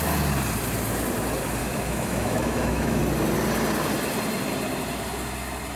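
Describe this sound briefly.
Class 643 diesel railcar approaching and passing close by, its diesel engines running steadily.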